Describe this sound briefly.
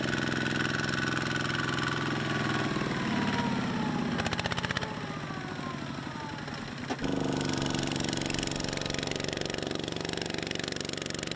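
Single-cylinder diesel engine of a Kubota ZT140 walking tractor running steadily while it hauls a loaded trailer through a wet paddy.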